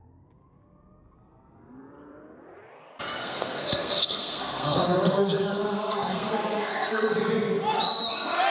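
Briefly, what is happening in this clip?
Live indoor basketball game sound in a large gym: the ball bouncing on the court, sneaker squeaks, and shouting from players and the crowd.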